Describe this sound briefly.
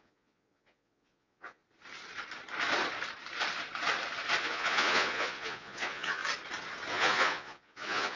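Newspaper gift wrapping being torn and crumpled off by hand.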